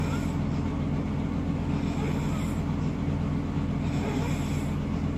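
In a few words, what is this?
snoring person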